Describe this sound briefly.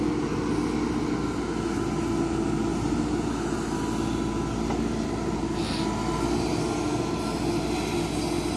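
JCB 3DX backhoe loader's diesel engine running steadily under load while the backhoe arm digs and dumps soil.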